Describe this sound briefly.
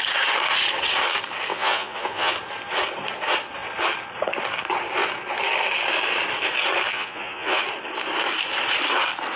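Shaved ice coated in matcha powder being bitten and chewed close to a clip-on microphone: a continuous run of irregular crisp crunches.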